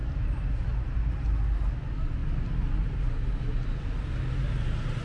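Road traffic: a steady low rumble of cars running along the street.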